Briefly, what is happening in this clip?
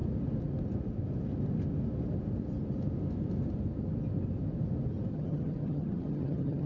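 Airbus A320-214 cabin noise in the climb after takeoff, heard from a window seat over the wing: the CFM56-5B turbofan engines and rushing air make a steady low rumble, with a faint steady hum above it.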